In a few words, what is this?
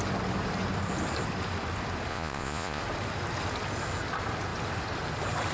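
outboard motor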